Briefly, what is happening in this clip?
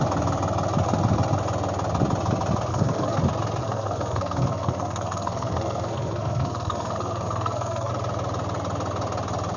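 Tractor engine running steadily at a low, even speed, with a few light clicks now and then.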